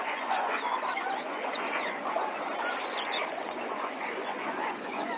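Many birds calling at once in a dense chorus of overlapping chirps and short whistled glides, joined from about one and a half seconds in by a high, fast trill.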